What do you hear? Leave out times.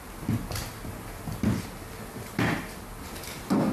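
Irregular thumps and knocks from a vizsla puppy playing on a wooden parquet floor, about seven in all, each sudden with a short ringing tail.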